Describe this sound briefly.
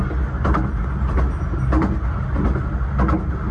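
Miniature 15-inch gauge railway carriage running along the track, heard from inside its compartment. A steady low rumble carries frequent, irregular clicks and knocks of the wheels on the rails.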